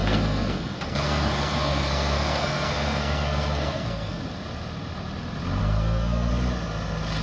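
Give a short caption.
JCB 3DX backhoe loader's diesel engine running, its pitch rising and falling several times as it is throttled up and down, with water splashing and rushing around the wheels and bucket as it drives through a shallow river.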